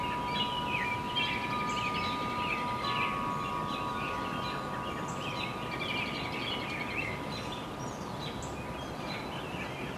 Soundscapes > Nature
Birds with Quiet Wind & Windchimes
"Field Recording" from my condo's deck featuring various chirping birds. My windchimes are also heard but they are more subdued from blowing in light winds. Edited in AVS Audio software.